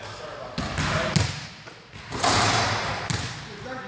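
A basketball bouncing a few times on a hardwood gym floor, sharp separate bounces with some room echo. A rush of noise fills the middle of the stretch.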